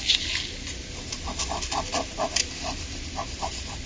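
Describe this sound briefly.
Wooden stick scraping and pressing putty along the edge of a glass lantern lens in its metal frame.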